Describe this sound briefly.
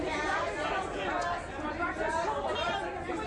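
Several voices talking over one another: a steady, crowded chatter with no single clear speaker.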